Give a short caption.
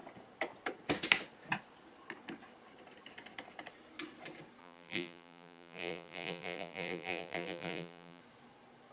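Small metal clicks, taps and short rattles of hand tools and parts as a motorcycle Brembo front brake lever and master cylinder, clamped in a vise, is reassembled with a screwdriver.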